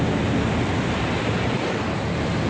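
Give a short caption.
Belt press machinery running: a loud, steady mechanical noise with a low hum underneath and no distinct knocks or strokes.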